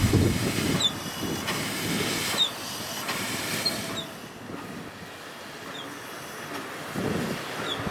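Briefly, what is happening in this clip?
PKP Ol49 steam locomotive working slowly.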